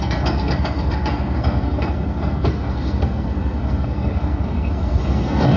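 Vehicle engine idling with a steady, fast throb, then louder noise about a second before the end as a car drives down the metal loading ramps of a car-carrier trailer.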